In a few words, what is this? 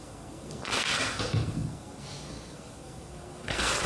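exhale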